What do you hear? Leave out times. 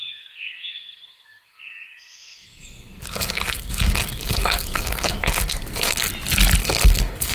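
A few faint high chiming tones.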